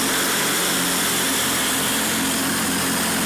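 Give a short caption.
Cub Cadet 1046 riding lawn tractor running steadily at working throttle, with a constant engine hum under a loud rushing noise as its mower deck runs over dry leaves.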